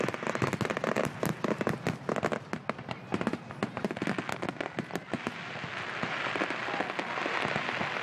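Fireworks display in full flow: a rapid, dense string of bangs and pops from bursting aerial shells. About halfway in, a hissing crackle swells up, then eases off near the end.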